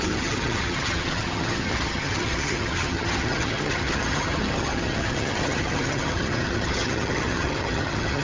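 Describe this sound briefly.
Freight cars of a long CSX mixed freight train, tank cars and covered hoppers, rolling past: a steady, heavy rumble of steel wheels on rail, with a few sharp clicks from the wheels early on.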